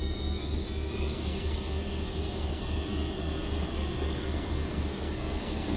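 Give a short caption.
Aerospatiale AS355 Ecureuil 2/TwinStar helicopter's turbine engines spooling up on the ground, a thin whine rising steadily in pitch over a continuous low pulsing from the turning main rotor.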